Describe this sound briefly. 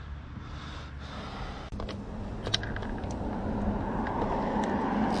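Socket ratchet wrench clicking as the carburetor bolts on a Yamaha 8 hp four-stroke outboard are turned.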